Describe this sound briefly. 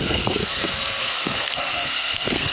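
Electric Align T-Rex 550 RC helicopter flying low and settling onto the grass: a steady high whine of the motor and spinning rotors over the rush of rotor wash.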